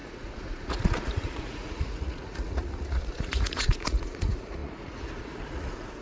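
Wind rumbling on the microphone, with a few short sharp clicks and rustles about half a second in and again around three and a half seconds in from a caught fish being handled on the line.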